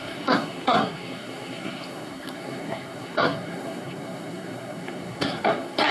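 Short clicks and taps of a plastic baby spoon against a food container during spoon-feeding: two in the first second, one near the middle and three quick ones near the end, with quiet room tone between.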